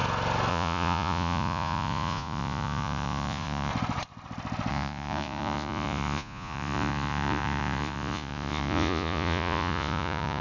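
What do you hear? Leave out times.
The engine of a BCS 853 walk-behind tractor running steadily as the tractor pulls a disk-hiller bedshaper through tilled soil.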